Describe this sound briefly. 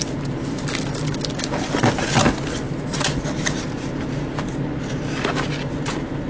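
Handling of paper and cardboard: a small cardboard trading-card box is torn open and its flaps folded back, with light rustling and scattered taps and snaps.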